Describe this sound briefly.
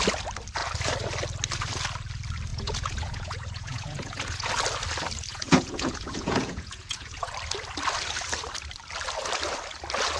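Hands sloshing and splashing through shallow muddy water.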